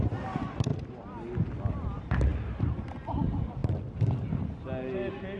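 A football being kicked, about five sharp thuds spread over a few seconds, with players' voices calling out between them.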